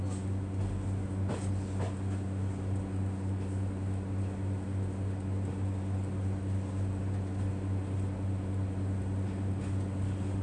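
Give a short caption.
Class 142 Pacer diesel railcar heard from inside the passenger saloon, its underfloor diesel engine droning steadily under power with an even pulsing beat.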